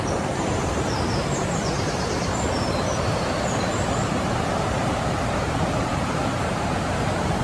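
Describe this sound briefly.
Steady rush of water from a mountain stream, with small birds chirping high above it in several spells.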